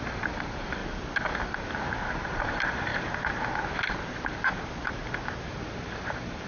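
Roller skiing on an asphalt road: a faint steady rolling noise with irregular sharp clicks, one to three a second, from the ski poles' carbide tips striking the asphalt.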